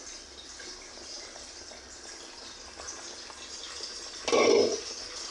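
A pot of chicken pieces boiling in water, with steady bubbling; this is the boiling of the stock before the rice goes in. About four and a half seconds in there is one brief, louder clatter.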